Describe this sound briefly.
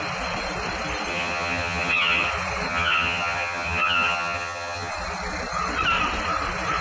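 Eagle calls.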